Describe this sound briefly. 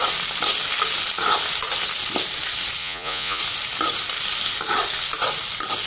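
Mustard seeds crackling and popping in hot oil in a metal kadai. After a cut, sliced ivy gourd sizzles in the oil while a metal spatula stirs it with repeated scraping strokes against the pan.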